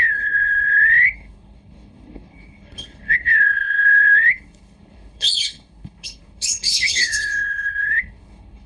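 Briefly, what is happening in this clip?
Alexandrine parakeet whistling and chattering.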